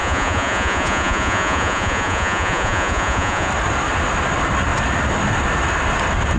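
Boeing 747-245F's jet engines running steadily, a constant rumbling roar with a thin high whine over it. Low gusts of wind buffet the microphone about six seconds in.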